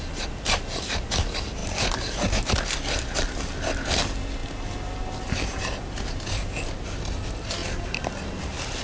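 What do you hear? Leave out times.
A large knife shaving thin curls off a dry wooden stick in repeated scraping strokes, carving tinder shavings to start a campfire.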